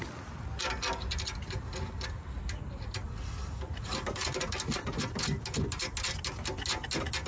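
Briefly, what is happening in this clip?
Light metallic clicking and scraping as a bolt is turned by hand into a strut tower brace's mounting bracket, in scattered runs of small clicks.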